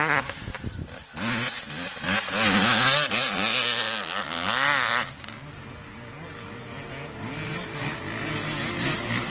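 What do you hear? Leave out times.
Dirt bike engines revving hard on a steep hill climb.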